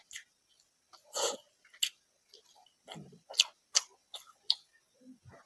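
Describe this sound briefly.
Close-miked eating by hand.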